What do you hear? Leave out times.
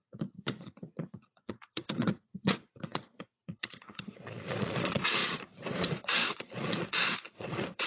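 Hand-operated food chopper chopping meatless chicken strips: a few scattered clicks and knocks.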